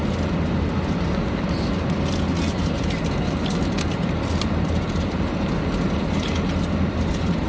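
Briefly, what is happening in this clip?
Steady drone of an airliner passenger cabin in flight: engine and airflow noise with a strong low hum.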